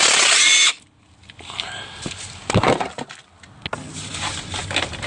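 A power driver spins a 10 mm bolt out of the plastic undertray with a brief whine for about a second. Then come a few sharp knocks and the clatter of the loosened plastic panel, with another burst of rattling near the end.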